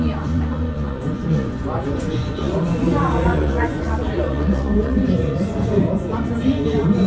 Oststadt, Hannover, Deutschland - ramberg-eck
ramberg-eck, seumestr. 5, 30161 hannover
Hannover, Germany, 6 March 2015, 22:15